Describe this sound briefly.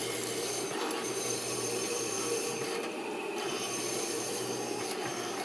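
Hollow chisel mortiser running steadily.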